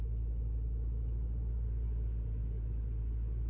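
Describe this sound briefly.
Steady in-cabin road and engine rumble of a Subaru WRX cruising on the highway.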